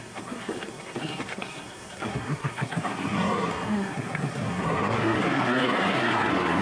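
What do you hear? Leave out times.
Clicks and knocks inside a car.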